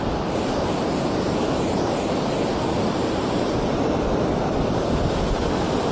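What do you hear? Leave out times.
Ocean surf breaking and washing up a sandy beach: a steady rushing noise, with wind rumbling on the microphone.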